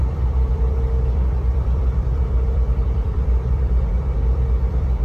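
Inside the cabin of a 1995 Land Rover Discovery with a 200Tdi turbodiesel, cruising at highway speed: a steady low drone of engine and road noise.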